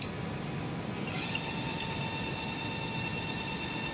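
A few light metallic clicks, then a steady high-pitched machine whine that starts about two seconds in and holds.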